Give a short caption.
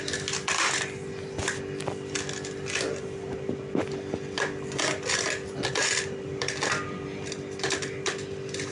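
Knife chopping onion on a stainless steel plate.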